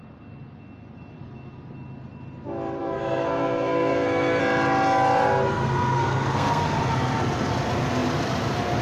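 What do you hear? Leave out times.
Union Pacific freight train at a grade crossing.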